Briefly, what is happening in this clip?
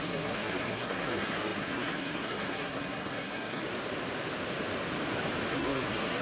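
Sea surf washing steadily against a rocky shore, slowly swelling and easing, with a few faint clicks.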